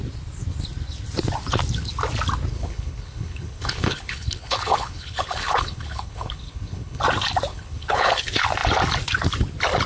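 Hands digging into wet mud and bare feet stepping through it: irregular wet squelches and slaps, coming thicker in the second half.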